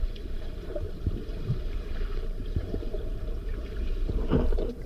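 Muffled low rumble of moving water picked up underwater through a camera housing, with faint scattered clicks and knocks.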